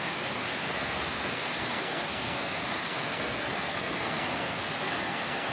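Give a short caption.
Steady rush of a waterfall plunging into a pool.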